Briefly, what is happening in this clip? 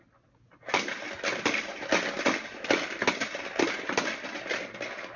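Corn popper push toy rolled along the floor, its plastic balls popping and clattering against the clear dome in a rapid stream of clicks.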